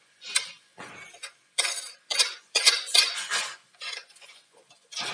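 Wire grill and plastic parts of a pedestal fan rattling and clicking in a string of short clatters as the rear grill is handled and seated on the motor housing.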